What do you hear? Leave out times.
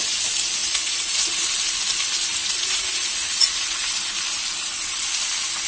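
Raw beef pieces sizzling in hot mustard oil with softened onions and ginger-garlic paste in a wok: a steady frying hiss.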